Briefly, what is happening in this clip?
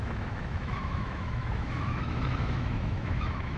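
Wind rushing over an action camera's microphone in paraglider flight.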